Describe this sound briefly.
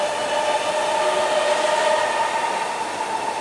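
Kawasaki-built C151 metro train running past on an elevated track.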